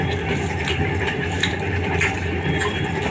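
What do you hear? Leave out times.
A person eating bhuna khichuri with his hand: frequent short wet clicks of chewing and lip-smacking, over a steady low hum.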